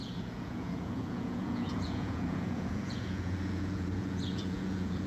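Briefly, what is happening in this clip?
Outdoor ambience: birds chirping in short, repeated calls over a steady low rumble.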